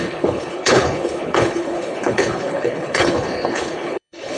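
Wooden spatula stirring thick pumpkin halwa in a non-stick kadai: soft stirring with a few sharp knocks of the spatula against the pan.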